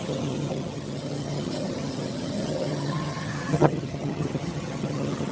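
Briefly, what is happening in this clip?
Engine noise of passing motor vehicles running steadily.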